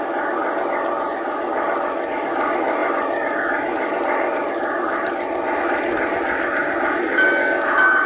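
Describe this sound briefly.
G scale model train running along its track, heard close up from a car in the train: a steady drone from the motor and wheels.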